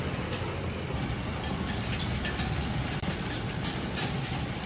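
Electric dough-sheeting machine running with a steady low hum as dough is fed between its rollers, with scattered light clicks.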